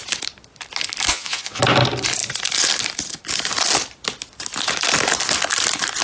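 Foil wrapper of a football card hobby pack crinkling and tearing as it is handled and opened by hand, in a series of irregular bursts.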